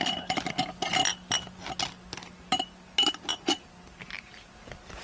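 Glass jars with metal screw-top lids clinking and clicking as the lids are handled and screwed on and the jars set on a wooden table: a run of sharp clinks that stops about four seconds in.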